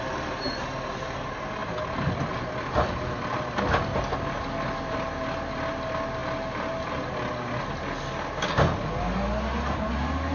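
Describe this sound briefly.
ACCO side-loading garbage truck working the kerb: its engine running and revving up and down several times to drive the hydraulic lifting arm, with a few sharp bangs and knocks as bins are lifted, emptied and set down, and the hiss of air brakes.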